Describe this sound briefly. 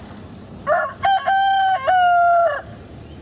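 Rooster crowing cock-a-doodle-doo again and again.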